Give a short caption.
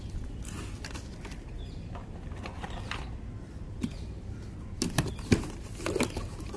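A cardboard carton being unpacked by hand: plastic packing straps snipped off and the cardboard flaps pulled open.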